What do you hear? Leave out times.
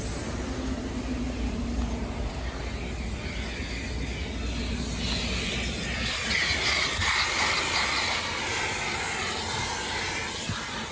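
Self-serve car wash vacuum running steadily, its hose nozzle sucking air over a car's floor carpet.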